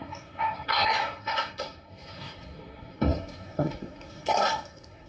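Long-coat German shepherd puppies scuffling on a hard marble floor: several short, sharp knocks and clatters, the loudest coming in two bursts about a second in and near the end.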